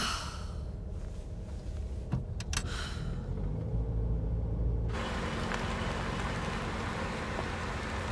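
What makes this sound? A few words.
breathing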